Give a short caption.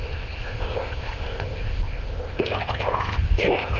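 Water sloshing and splashing in short, irregular bursts, about half a dozen times, over a low steady rumble.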